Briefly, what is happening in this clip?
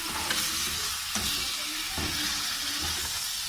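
Bone-in beef pieces sizzling in hot oil in an aluminium pot as they brown, stirred with a metal spoon that scrapes and clinks against the pot now and then.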